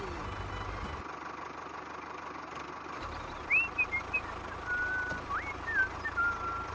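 Steady mechanical running noise of a small motor, as of the toy tractor's drive, with a low rumble that drops out for a couple of seconds near the start. From about four seconds in, a scatter of short, high, bird-like chirps and whistles.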